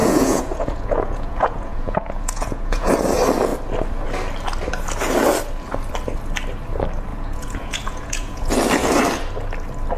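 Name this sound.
noodle slurping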